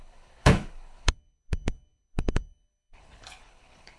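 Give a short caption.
A heavy knife chopping down onto a wooden cutting board.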